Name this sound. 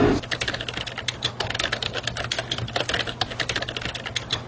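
keyboard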